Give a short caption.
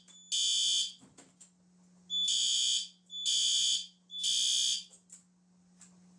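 Fire alarm horn strobe sounding in the temporal-3 evacuation pattern: two groups of three short, loud, high-pitched horn blasts with a pause between the groups.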